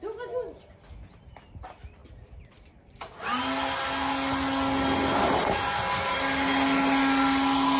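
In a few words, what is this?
leaf blower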